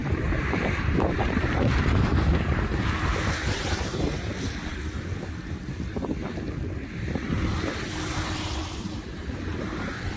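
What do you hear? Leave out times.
Wind rumbling and buffeting on the microphone of a moving e-bike, with road and tyre noise on wet asphalt; the hiss swells up and fades several times.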